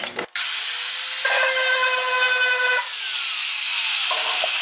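Angle grinder fitted with a shrinking disc, rubbed hard against a high spot on a steel body panel to heat it and shrink out an oil-canning bulge. The motor whine holds, then falls away about three seconds in as the grinder spins down. Hissing continues after that as water is sprayed onto the heated spot to quench it.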